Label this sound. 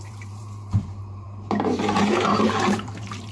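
pouring water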